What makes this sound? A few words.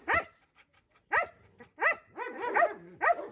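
dog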